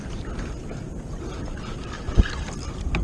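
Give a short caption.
Water sloshing and lapping against a plastic fishing kayak's hull.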